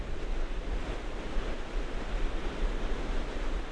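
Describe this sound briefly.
Waves breaking on a shore in strong wind.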